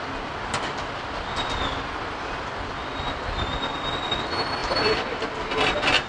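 Steady hiss of heavy rain, heard through a microphone tucked inside clothing. A few sharp clicks and knocks from screws and metal mounting parts being handled sound over it, loudest in a cluster near the end.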